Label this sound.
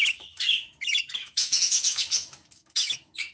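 budgerigar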